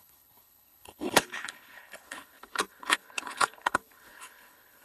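A single .22 LR rifle shot from a RETAY Sporter bolt-action rifle about one and a half seconds in. It is followed by a quick series of sharp metallic clicks and clacks as the bolt is worked.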